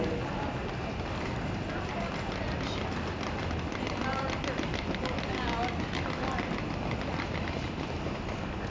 North Capitol Street, Washington, DC, USA - Union Station Gate A
Union Station Gate A
Thursday afternoon, the train was delayed.
People were surrounding by the gate
many traveller were passing by.
15 December